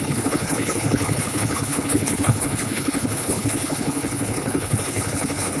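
Engine of a portable concrete mixer running steadily at idle-like speed, with an even rapid chugging.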